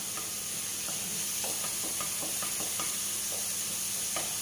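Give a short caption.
Chopped onions and tomatoes sizzling in hot oil in a frying pan, with a wooden spatula stirring them and giving scattered short scrapes and taps against the pan.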